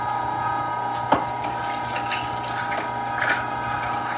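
1 HP Carnivore electric meat grinder running steadily while grinding raw meat: a constant motor hum with a steady higher whine. There is one sharp knock about a second in, and a few fainter knocks later.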